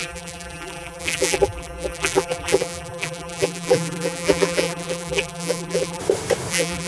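Plastic spoon scraping and clicking along the edge of a moulded composite wing as it smooths a bead of epoxy: a string of small, irregular clicks and taps starting about a second in.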